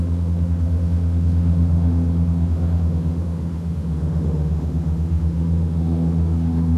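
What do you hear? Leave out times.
Low, steady drone of a firefighting water bomber aircraft's engine and propeller in flight.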